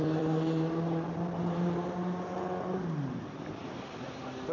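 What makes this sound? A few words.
car engine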